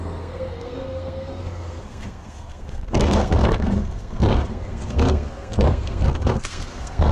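Low, steady hum of a distant garbage truck's engine. From about three seconds in, loud, irregular rustling noise drowns it out.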